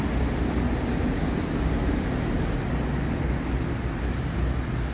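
Steady low rumble of outdoor background noise with no distinct events.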